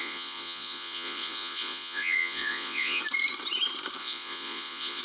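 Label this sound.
boat motor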